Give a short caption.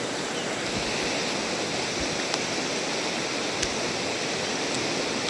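A steady rushing noise, like a flowing river or wind over the microphone, with a few faint ticks.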